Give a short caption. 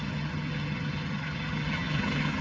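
Eurocopter AS365 N3 Dauphin twin-turboshaft helicopter lifting off and hovering: a steady rotor beat under turbine whine.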